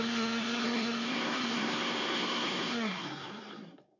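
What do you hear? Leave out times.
Excelvan Nutri Extractor personal blender motor running at full speed, blending frozen fruit and orange juice into a smoothie.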